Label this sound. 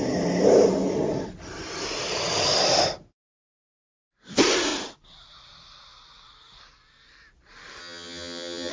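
snake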